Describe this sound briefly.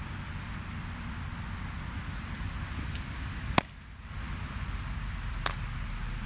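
Steady, high-pitched chorus of crickets, with a few sharp pops in between.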